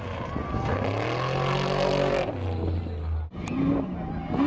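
Rally car engine revving hard on a gravel stage, its pitch climbing and then falling away. The sound cuts off abruptly about three and a half seconds in and gives way to another stretch of engine noise.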